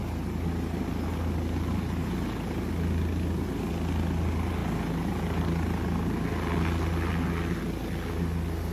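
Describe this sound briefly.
A helicopter hovering low and setting down, its rotor and engine giving a steady, heavy low drone.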